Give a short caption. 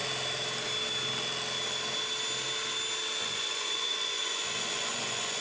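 Electric hand mixer running at a steady speed, a high, even whine as its beaters whir through sugar, oil and eggs being creamed into cake batter.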